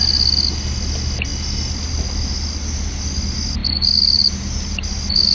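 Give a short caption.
Chorus of night insects trilling steadily at a high pitch, dropping out for moments now and then, over a low steady hum.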